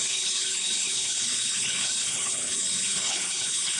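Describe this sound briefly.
Electric hand mixer running steadily, its beaters churning runny batter.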